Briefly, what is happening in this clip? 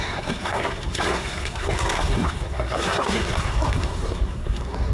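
Hooked pike thrashing at the surface close to the bank, splashing the water again and again in bursts.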